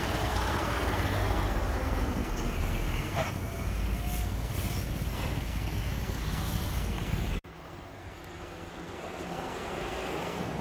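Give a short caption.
Road traffic: vehicle engines running with a heavy, steady low rumble and faint voices in the background.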